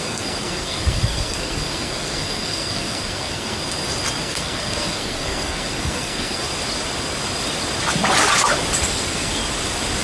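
Steady outdoor ambience of a small stream trickling, with a thin steady high-pitched tone over it. About seven and a half seconds in comes a short noisy burst, the loudest moment.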